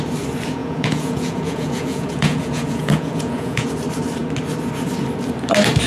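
A bone folder scoring fold lines into cardboard, giving a few short scrapes and clicks about a second apart. About five and a half seconds in comes a louder rustle as the folder is set down on the paper. A steady low hum runs underneath.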